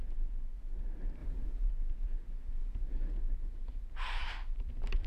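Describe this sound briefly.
Wind buffeting the microphone, a steady low rumble.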